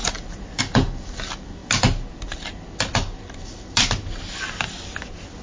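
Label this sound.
clicking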